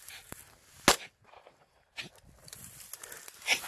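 A single close-range rifle shot about a second in, the finishing shot fired into a wounded wild boar lying a few metres away.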